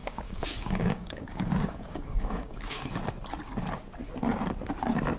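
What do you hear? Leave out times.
Gray squirrel chewing food held in its paws: irregular small crunching clicks.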